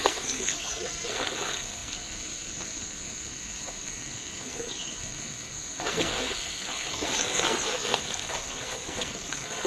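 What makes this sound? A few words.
water splash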